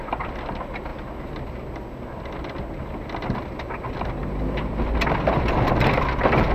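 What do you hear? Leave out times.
Cabin sound of an SUV driving slowly over a rough dirt track: a steady low rumble of engine and tyres with a constant stream of small rattles and knocks.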